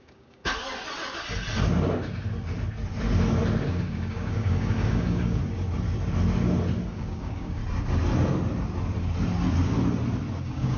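The Trailblazer SS's freshly swapped, supercharged LSA V8 is cranked by the starter about half a second in, catches and keeps running at idle. It is running untuned on 90-pound injectors.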